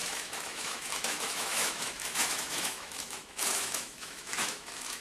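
Plastic shopping bag and instant-noodle packets rustling and crinkling as the packets are pulled out of the bag, in irregular scrunches.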